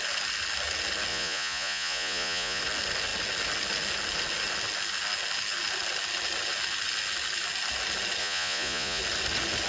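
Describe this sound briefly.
Battery-powered Plarail toy train running on plastic track: a small electric motor's steady whine and the wheels' rattle.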